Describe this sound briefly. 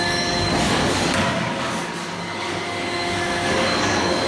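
CNC hydraulic die forging hammer (31.5 kJ) striking a hot steel hook blank.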